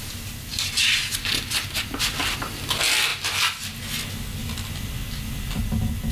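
Large sheets of drawing paper rustling and sliding as a page in a portfolio is turned, a crackly burst of rustles in the first half.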